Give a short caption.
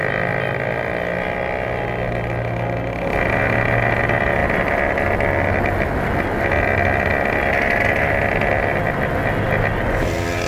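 Small motorcycle engine running as the bike is ridden along.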